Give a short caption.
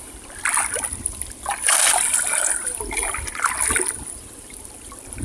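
Shallow floodwater splashing as bamboo cone fish traps are plunged down and people wade.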